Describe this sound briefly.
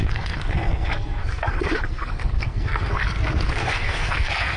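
Hands scooping and sloshing through shallow muddy water, with many short irregular splashes.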